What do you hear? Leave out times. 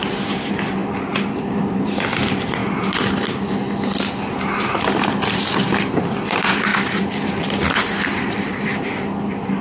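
Sheet of colour paper being folded and creased by hand: irregular rustling and crinkling with soft taps, over a faint steady hum.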